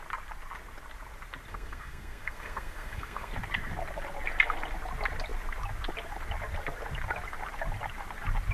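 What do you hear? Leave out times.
Muffled underwater sound picked up by a camera held below the surface beside a kayak.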